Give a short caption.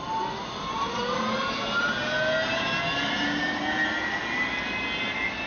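Neoplan Youngman JNP6120GD trolleybus accelerating away, its electric traction motor whining in several tones that rise steadily in pitch together, over a steady hiss of tyres and road.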